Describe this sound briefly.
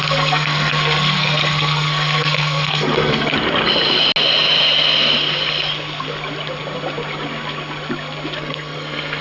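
Underwater ambience through a camera housing: a steady hiss and hum.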